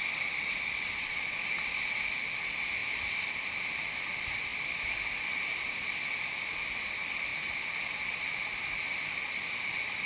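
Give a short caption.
Steady rush of water pumped over a sheet-wave surf ride, running evenly without a break.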